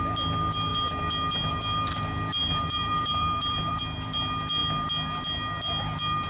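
Antique pumping machinery running: a steady low rumble under several steady, whistle-like high tones, with a fast regular clicking of about three clicks a second.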